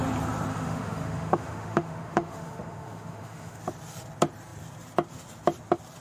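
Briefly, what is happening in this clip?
Meat cleaver chopping mutton and bone on a round wooden log block.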